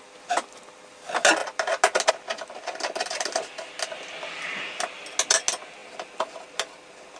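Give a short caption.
Monport 100W fiber laser engraving into aluminium plate with its fume extractor running.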